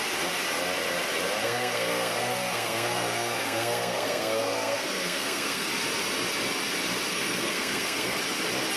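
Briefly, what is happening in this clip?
A sawmill band saw runs and rips a board lengthwise, giving a steady, loud noise of the blade cutting wood.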